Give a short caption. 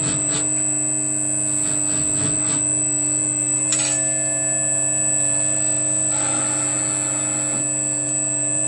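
Small clockmaker's lathe (Pultra 1750) running with a steady motor hum and high whine, with light cutting and scraping noise on and off as a part is worked.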